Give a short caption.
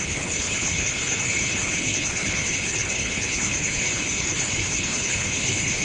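Night ambience of insects trilling steadily in two high-pitched layers, the higher one a fast, even pulse, over a faint hiss.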